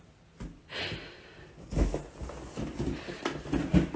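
Soft, irregular thumps and light rustling as a cat bats a clear balloon about on a carpeted floor, with a brief hiss about a second in.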